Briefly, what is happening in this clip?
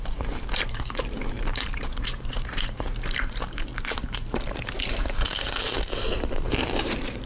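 Cooked prawn shells cracking and crackling as they are peeled apart by hand, mixed with close-miked chewing and biting.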